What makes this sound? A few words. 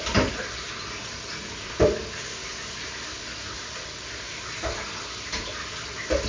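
water tap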